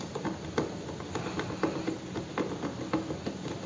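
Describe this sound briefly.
Hand screwdriver turning screws out of a blender's plastic base: scattered small clicks and scrapes of the driver and screws.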